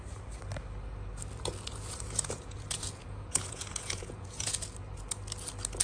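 Foil and paper sachets of instant coffee and sugar crinkling in the hand as they are pulled from a glass holder and handled, in quick irregular crackles starting about one and a half seconds in. A low steady hum runs underneath.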